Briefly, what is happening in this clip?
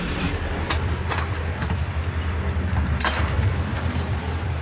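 Industrial sewing machine's motor humming steadily.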